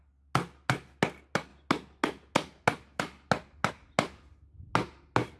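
Mallet striking the gasket lid of a plastic food-grade bucket, sharp knocks about three a second, with a short pause about four seconds in before the blows resume. The lid is being hammered down to seal the nitrogen-flushed bucket.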